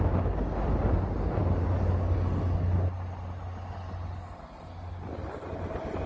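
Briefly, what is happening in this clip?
Diesel locomotive of an MBTA commuter train running with a steady low drone.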